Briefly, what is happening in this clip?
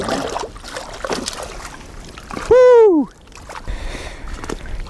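Water splashing and sloshing as a pike thrashes in a landing net at the water's edge.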